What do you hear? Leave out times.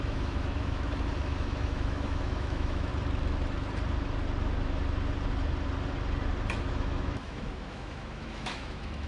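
Taiwan Railway local train running.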